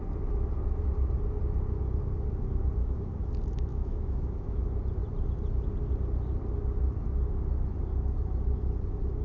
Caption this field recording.
microphones close to busy anthill (Formica rufa), evening rush hour, traffic noise from nearby Berliner Autobahnring A10, helicopter. A strange mixture. (Tascam DR-100 MKIII, DPA4060)